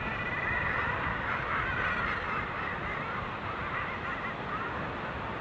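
Common guillemots calling in a crowded breeding colony: several overlapping calls that waver in pitch, over a steady wash of wind and sea noise.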